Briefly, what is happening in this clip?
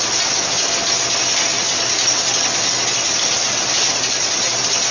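Copper rod take-up coiling machinery running as rod is laid into rings: a steady mechanical din with a low hum and a faint high whine.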